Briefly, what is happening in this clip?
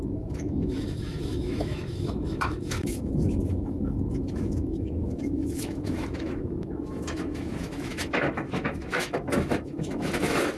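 Low, steady background rumble in a small bare room.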